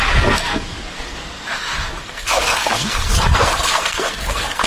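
A small hooked fish thrashing and splashing at the surface beside a kayak, in uneven bursts, over water sloshing and a low rumble of wind on the microphone.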